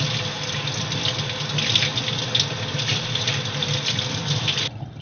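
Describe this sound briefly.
Kitchen faucet running into a stainless steel sink, the stream splashing over hands rinsing a bunch of enoki mushrooms.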